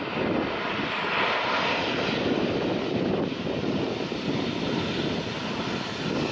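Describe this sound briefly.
Twin jet engines of an Airbus A320-family airliner landing and rolling out on the runway.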